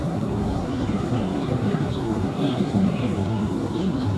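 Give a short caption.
Scattered chirps and a few quick rising whistles of small birds, over a steady low background rumble of outdoor environmental noise.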